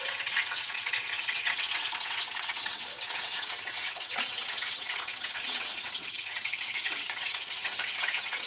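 Hot oil sizzling and crackling around fried rohu fish steaks in an iron kadai, with occasional clicks and scrapes of a metal spatula as the fully fried steaks are lifted out of the oil.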